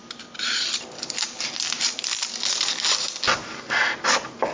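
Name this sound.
onion peeling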